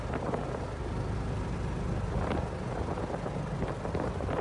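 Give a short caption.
A vehicle running as it drives slowly along, heard from on board: a steady low rumble with scattered short knocks.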